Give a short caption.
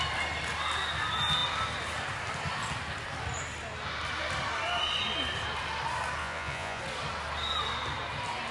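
Indoor volleyball gym ambience: balls being struck and hitting the hardwood floor, short high-pitched squeaks scattered throughout, and echoing voices of players and spectators.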